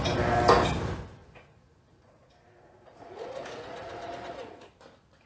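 Electric sewing machine running briefly to stitch a short seam a little way down the edge of two fabric squares. It comes in about three seconds in as a faint hum that rises and then falls in pitch as the machine speeds up and slows down, and it lasts about a second and a half.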